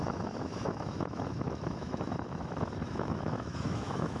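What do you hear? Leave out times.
Motorcycle riding at speed: a steady rumble of wind buffeting the microphone over the bike's running engine and road noise.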